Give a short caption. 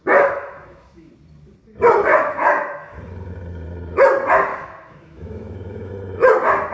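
A dog barking in a play bow, an invitation to play.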